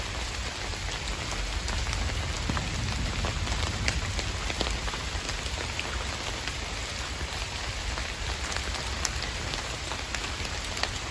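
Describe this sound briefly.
Light rain pattering, with scattered single drops ticking at irregular moments.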